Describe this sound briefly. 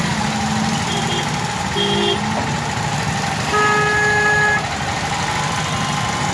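Gridlocked street traffic, with engines of motorbikes, auto-rickshaws and cars running at a standstill in a steady low rumble. Vehicle horns honk now and then.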